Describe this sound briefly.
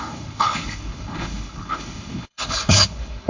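Dishes and utensils being handled: clinks and knocks of bowls and cutlery.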